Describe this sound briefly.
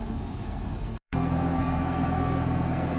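JCB Loadall telehandler's diesel engine running.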